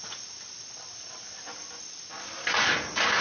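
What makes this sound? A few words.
sheet metal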